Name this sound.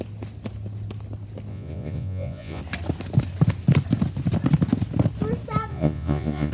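footsteps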